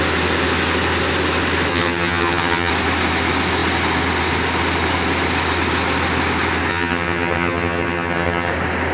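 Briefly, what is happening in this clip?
Crop Tiger combine harvester running steadily at working speed as it unloads threshed soybeans, with a low engine drone and a high whine.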